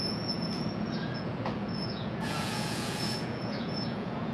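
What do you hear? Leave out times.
Bi-level commuter rail coaches rolling slowly past on the rails as the train pulls into the station, a steady rumble with thin high wheel squeals.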